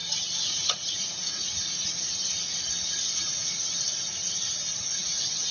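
Sliced onions sizzling faintly in hot oil in a pot, stirred with a silicone spatula, with a single light knock about half a second in.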